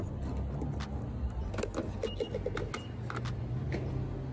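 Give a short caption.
Fuel pump nozzle being handled at a car's filler neck: scattered metal clicks and clatter.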